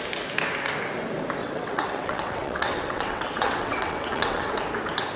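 Table tennis balls clicking off bats and tables in play elsewhere in the hall: many short, irregular clicks over steady background noise.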